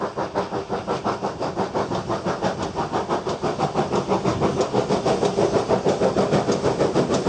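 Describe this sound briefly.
Steam locomotive hauling a passenger train, approaching and passing close by, its rapid, even exhaust beats and hiss of steam growing steadily louder.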